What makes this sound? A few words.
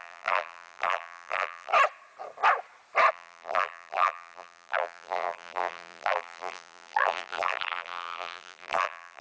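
dog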